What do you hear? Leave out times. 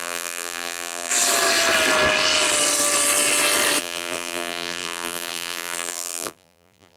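Small cordless chainsaw cutting through old wooden boards in several separate runs. Its motor pitch sags as the chain bites into the wood and picks up again as the cut eases.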